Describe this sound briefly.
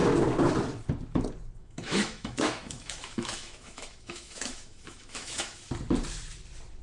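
A sealed cardboard box of trading cards being unwrapped and opened by hand: packaging crinkled and torn, cardboard slid and handled, in irregular rustles and light knocks.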